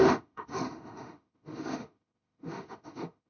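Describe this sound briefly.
Stiff white draping fabric rustling and crinkling as it is handled by hand, in about five short bursts.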